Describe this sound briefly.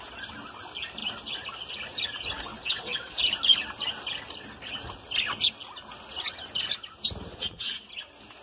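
A flock of budgerigars chattering: many overlapping chirps and squawks, with no let-up and a few sharper, louder calls standing out.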